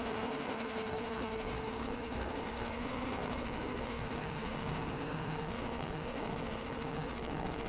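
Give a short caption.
Bernardo mini metal lathe cutting metal: motor and spindle running with a steady high whine over the rough sound of the cut.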